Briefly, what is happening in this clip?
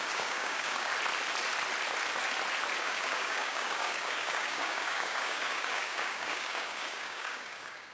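Audience applause greeting the conductor as he takes the podium.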